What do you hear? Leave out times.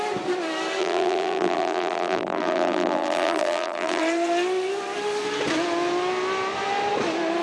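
Ferrari XX-programme track cars' V12 engines accelerating hard, the pitch climbing through each gear and dropping sharply at every upshift. Several cars follow one another, so the runs of upshifts overlap.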